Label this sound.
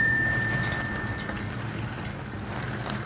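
bicycle bell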